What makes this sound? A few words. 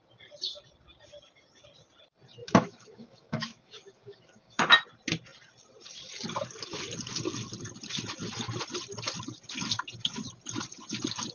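tap water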